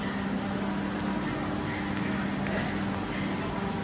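A steady low machine hum of constant pitch, like a fan or motor running, over a rumbling background din.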